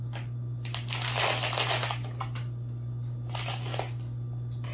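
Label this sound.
plastic bag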